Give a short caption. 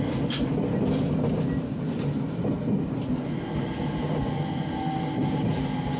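Aoimori 701 series electric train slowing into a station: wheels clicking over rail joints and points, with a falling whine from the motors as it brakes. The running sound grows quieter and the clicks more spaced out as the train nears a stop.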